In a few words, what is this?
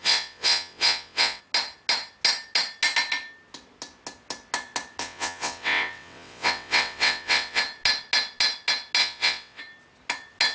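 hammer on anvil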